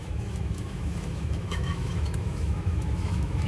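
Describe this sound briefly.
A steady low rumble, with a few short metallic scrapes and taps of a spatula on the crepe griddle.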